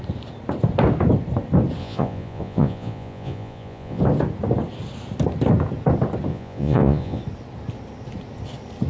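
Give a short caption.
Footsteps in flip-flops on a mobile home roof: an irregular series of short slaps and thumps, coming in clusters with brief gaps.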